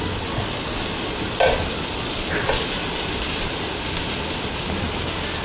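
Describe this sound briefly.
Mushrooms sizzling as they sear in a hot wok, a steady hiss.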